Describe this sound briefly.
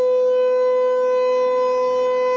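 Federal Signal 508 rotating electromechanical warning siren sounding its steady alert signal: one sustained, unwavering tone with strong overtones. The horn sweeps round, so the loudness swells and fades gently.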